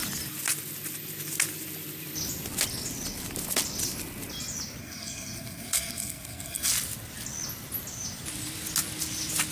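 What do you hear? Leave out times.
Wet mud being scooped by hand into woven baskets and pressed onto a wooden stick frame.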